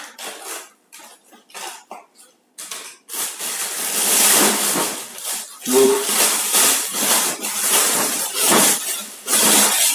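Iceberg lettuce leaves torn off the head in short, crisp crackles. From about three seconds in, a thin plastic bag rustles and crinkles loudly as the lettuce is pushed into it.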